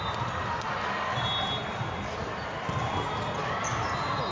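Gym din during a volleyball match: balls being hit and bouncing on a hard court, mixed with many voices talking and calling, and a few short high squeaks.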